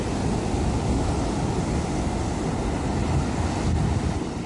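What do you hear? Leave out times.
Ocean surf breaking and washing up a flat sandy beach in a steady hiss, with wind rumbling on the microphone.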